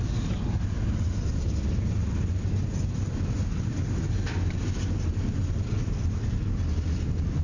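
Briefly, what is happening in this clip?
Double-stack container train's well cars rolling past: a steady heavy rumble of steel wheels on rail, with scattered clicks and clanks.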